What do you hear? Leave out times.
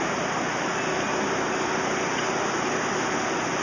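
Flood-swollen brook rushing steadily, a constant even noise of running water.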